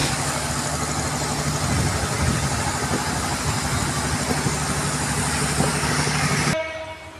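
Diesel engine of a stationary passenger train running at a steady idle with an even low hum. It cuts off suddenly about six and a half seconds in, leaving quieter background noise.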